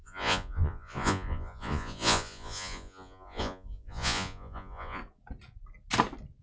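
Hands tearing open a sealed trading card box and its wrapping: an irregular run of crinkling and ripping, with the sharpest rips about two and five and a half seconds in.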